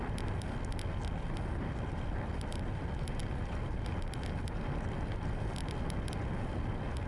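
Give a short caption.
Road bike rolling steadily along an asphalt path, heard from a camera on the bike: a constant low rush of wind on the microphone and tyre noise, with many small irregular rattling clicks over it.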